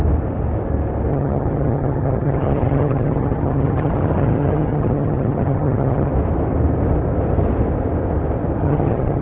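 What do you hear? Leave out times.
Steady rumble of road and wind noise from travelling close behind a Mercedes-Benz 1626 diesel coach, with a deep engine drone underneath.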